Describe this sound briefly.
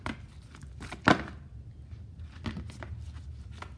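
A deck of oracle cards being shuffled and handled by hand: an irregular string of crisp snaps and slaps of card on card.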